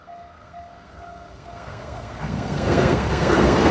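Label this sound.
train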